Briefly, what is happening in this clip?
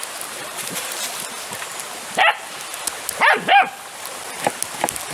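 Puppy barking in play.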